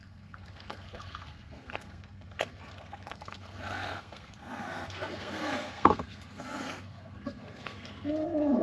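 Ginger kitten hissing in several short bursts, with a sharp knock about five and a half seconds in, then a long wavering cry near the end: an angry kitten warning a person off.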